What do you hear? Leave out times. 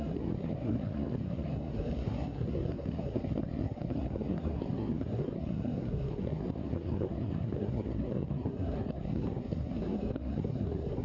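BMW F650GS motorcycle riding at steady road speed: a constant rumble of wind buffeting the bike-mounted microphone over the engine.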